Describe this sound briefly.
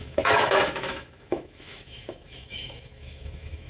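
Metal kitchen bowls clattering and scraping as they are moved on the countertop.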